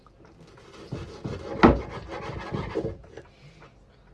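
Kitchen knife cutting raw chicken on a wooden cutting board: a short run of knocks and scraping strokes against the board, the loudest knock about one and a half seconds in.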